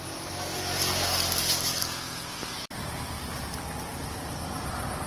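A motor engine hums steadily, its pitch sinking slightly, then cuts off abruptly about two and a half seconds in. After that there is a low, rough rumbling noise.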